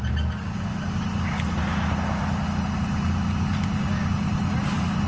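Diesel engine of a USMC LAV-25 eight-wheeled light armored vehicle running with a steady low rumble, cutting off suddenly shortly before the end.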